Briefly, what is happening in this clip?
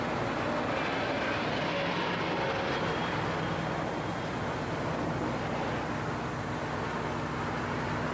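Outdoor traffic noise: a steady drone of passing vehicles.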